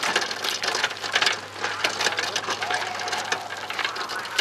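Fast, irregular mechanical clatter over a steady low hum.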